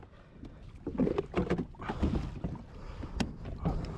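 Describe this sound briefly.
Choppy sea water slapping and splashing against the hull of a plastic fishing kayak, in uneven surges with short knocks and thumps.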